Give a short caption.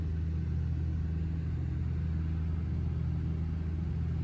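Twin piston engines and propellers of an Aero Commander L-26B droning steadily in cruise, heard inside the cockpit, with a slow regular throb in the low drone.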